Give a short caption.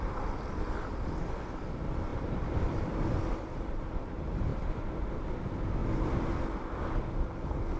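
Motorcycle riding at road speed: a steady rush of wind on the microphone over the engine's even hum.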